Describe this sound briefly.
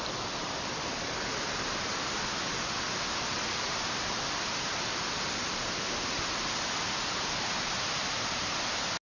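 Small creek waterfall pouring over a rock ledge into a pool.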